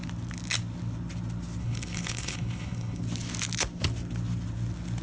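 Crinkly papery wrapping, a disposable diaper used as a face cover, rustling and crackling as it is handled and pulled off, with a few sharp crackles, the loudest pair near the end. A steady low hum runs underneath.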